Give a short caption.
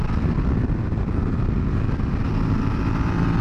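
Suzuki SV650X's 645 cc V-twin through a Yoshimura exhaust, running under way on the road, its pitch rising and falling as the throttle opens and closes through corners, over a steady rush of wind noise.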